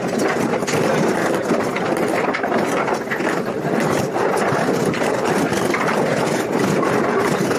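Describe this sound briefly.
A steady engine-like machinery drone at an even level throughout.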